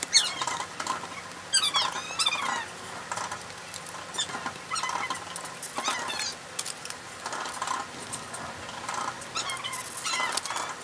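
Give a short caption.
Small clicks and light rustling of paper and card price tags being handled and written on with a pen, with a few short squeaks that sweep down in pitch.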